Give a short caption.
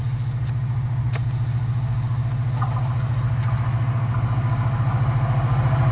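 Diesel locomotive engine running with a steady low hum, growing louder as the locomotive approaches and draws alongside.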